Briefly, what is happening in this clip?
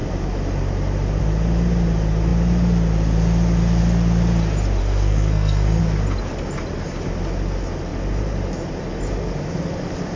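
Jeep driving slowly off-road over sand and gravel: a steady low engine and drivetrain rumble with tyre and road noise.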